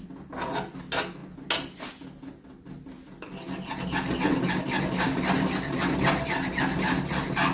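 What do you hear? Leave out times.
Hand file rasping back and forth across the freshly cut end of a pipe in repeated strokes, with a couple of brief pauses, truing up a crooked saw cut.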